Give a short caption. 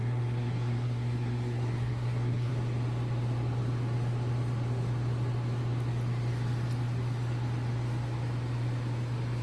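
A steady low hum over a constant faint hiss, unchanging throughout.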